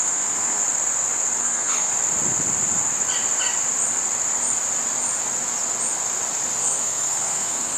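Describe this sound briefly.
Crickets trilling steadily in a continuous high-pitched chorus, with a few brief high chirps cutting through it now and then.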